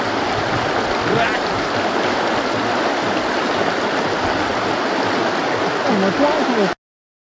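Shallow meltwater stream flowing over gravel beneath ice shelves, a steady rushing of water that cuts off abruptly about seven seconds in.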